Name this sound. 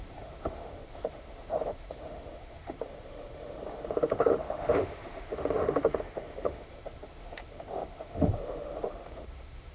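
fishing reel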